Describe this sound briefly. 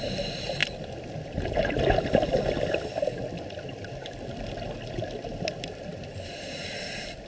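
Scuba diver's breathing heard underwater.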